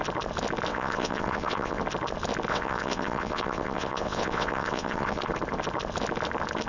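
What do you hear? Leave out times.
Water at a boil, a steady dense bubbling that does not change.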